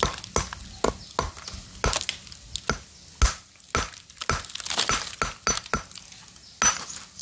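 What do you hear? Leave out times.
Hammer striking a stone boulder.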